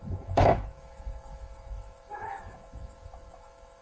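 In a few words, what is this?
handling noise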